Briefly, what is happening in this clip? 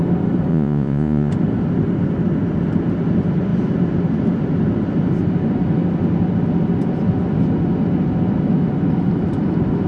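Steady cabin noise inside a Boeing 737-800 in flight: the even rush of airflow and the drone of its CFM56 turbofan engines, with a low steady hum underneath.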